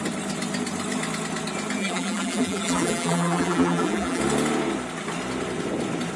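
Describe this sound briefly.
Land Rover Series IIa engine running at low revs as the vehicle crawls over rocks.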